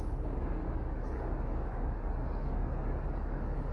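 Steady low engine rumble with a faint hum, running evenly throughout, with a few light handling ticks near the start.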